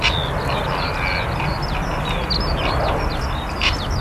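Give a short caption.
Distant low rumble of an Airbus A330-303's General Electric CF6-80E1 jet engines at takeoff thrust during the takeoff roll, steady throughout. Birds chirp repeatedly over it.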